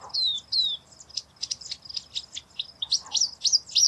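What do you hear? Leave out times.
Singing bush lark (Horsfield's bushlark) singing: long runs of quick, high chirps and downward-sliding whistled notes.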